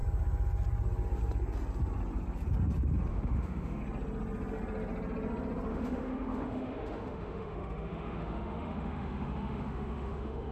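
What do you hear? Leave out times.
Carrier Infinity 24 heat pump outdoor unit running in heat mode, a steady hum of fan and compressor.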